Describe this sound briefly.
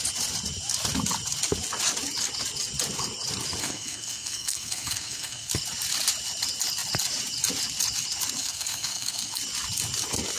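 Several guinea pigs chewing and rummaging through a pile of fresh grass leaves: irregular crisp crunching and rustling, with a couple of soft low thumps as they shift about.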